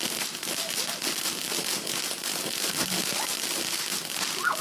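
Ground firework fountain burning with a dense, rapid crackle of many small pops.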